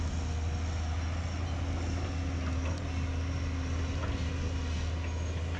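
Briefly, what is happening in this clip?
Diesel engine of a JCB tracked excavator running steadily as it digs and swings, with an occasional knock from the bucket.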